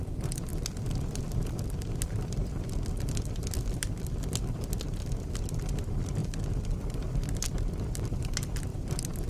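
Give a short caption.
Wood fire crackling in an open fireplace grate: frequent sharp crackles and pops over a steady low rumble.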